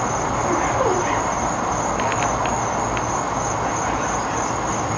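Crickets chirping in a steady, high-pitched trill, with a few faint ticks in the middle.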